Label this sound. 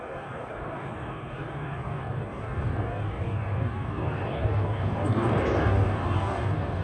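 airplane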